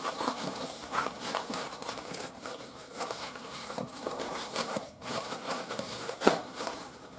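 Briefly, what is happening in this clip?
Handling noise of an inflated nylon hiking pad being pushed under a mesh seat net: irregular rustling and crinkling with scattered scratches, clicks and taps.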